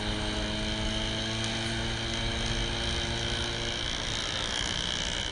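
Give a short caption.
Scooter engine running under load, its pitch climbing slowly as it pulls.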